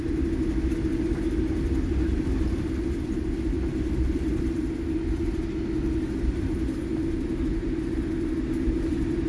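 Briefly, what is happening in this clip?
Boeing 787-8 Dreamliner heard from inside the cabin as it rolls on the ground: a steady engine hum over a low rumble from the wheels on the pavement.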